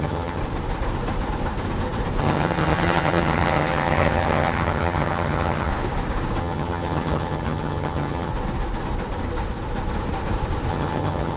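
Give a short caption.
Sound-fitted Hornby model Bulleid Pacific steam locomotive running, with a steady rumble of steam-engine running sounds and the wheels on the track.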